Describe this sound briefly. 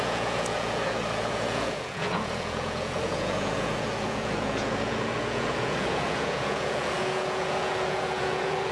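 Diesel engine of a JCB backhoe loader running steadily under load while its front bucket pushes and levels mud.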